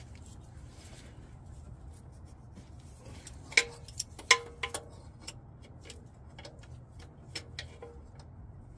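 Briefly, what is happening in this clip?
Pliers clinking and knocking against a spin-on oil filter and nearby metal as the filter is worked loose. About half a dozen sharp metallic clicks come at irregular intervals over a steady low hum.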